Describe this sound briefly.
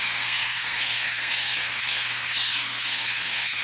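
An airbrush spraying paint, a steady hiss of air and paint, with a steady low hum underneath.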